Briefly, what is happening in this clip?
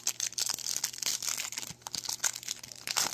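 Plastic wrapper of a Panini Mosaic basketball card pack being torn open and crinkled as the cards are pulled out: a dense run of crackles.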